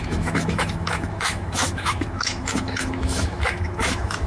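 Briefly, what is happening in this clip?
A two-week-old Finnish Lapphund puppy suckling at a feeding bottle.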